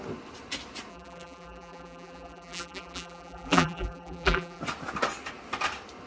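Knocks and clanks of exhaust pipe being pushed and set into place under a car: a few light clicks, two louder thumps about three and a half seconds in, then a quick run of knocks.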